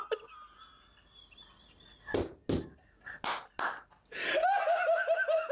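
Men laughing hard: a faint high-pitched laugh at first, then about four sharp hand claps, then a loud run of rhythmic ha-ha-ha laughter.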